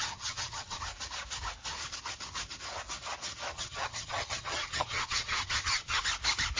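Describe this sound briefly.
Stiff-bristled tyre brush scrubbing a soapy, foam-covered tyre sidewall in fast back-and-forth strokes.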